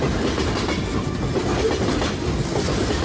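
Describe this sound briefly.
Train running on rails with a dense clatter of wheels.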